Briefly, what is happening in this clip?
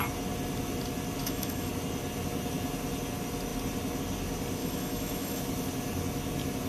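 Steady background hum of the shop.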